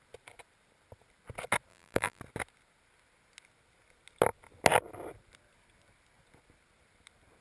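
Water splashing and knocking against a camera held under water in a shallow stony river as a trout is released by hand: a few clusters of sharp splashes, loudest about halfway through.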